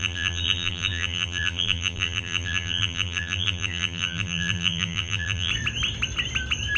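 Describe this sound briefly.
Common coquí frogs calling their repeated two-note 'co-quí', over a dense chorus of rapid trilling and a steady high tone.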